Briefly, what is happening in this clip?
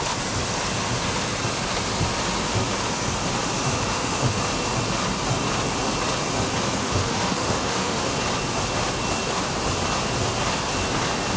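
1988 Lemo Intermat 1350 ST M2 bag-making machine running along with its edge-trim vacuum suction: a steady, loud rushing hiss with a faint high whistle.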